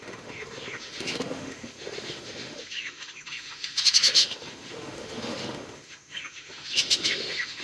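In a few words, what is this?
budgerigar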